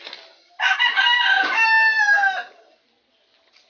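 A rooster crowing once: one loud call about two seconds long, its last drawn-out note falling in pitch.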